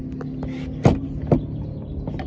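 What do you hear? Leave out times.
Hand tools being handled: a torque wrench and socket give scattered sharp metallic clicks and clanks, roughly a dozen irregularly spaced, over a steady low mechanical hum.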